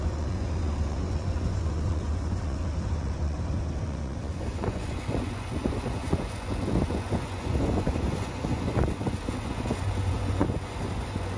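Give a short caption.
Benelli TRK 502X motorcycle riding at speed: heavy wind buffeting on the bike-mounted camera microphone over engine and road noise.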